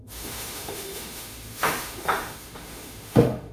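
Thin plastic grocery bag rustling and crinkling as a hand rummages in it and pulls items out, with three louder sharp rustles about one and a half, two and three seconds in.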